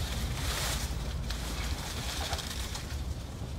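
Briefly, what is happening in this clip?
Hands working dry sphagnum moss and soil around a tree's root ball in a large pot: faint rustling with a few light taps.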